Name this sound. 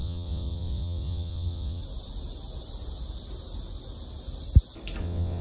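insects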